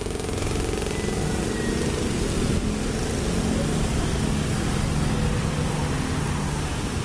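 A heavy engine running steadily with a low, throbbing rumble that grows louder about half a second in.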